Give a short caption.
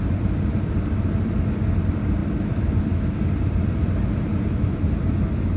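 Airbus A319 cabin noise at a window seat by the wing in flight: jet engines and rushing air make a steady low rumble with a faint hum, unchanging throughout.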